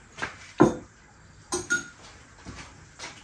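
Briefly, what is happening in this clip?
Kitchenware clinking.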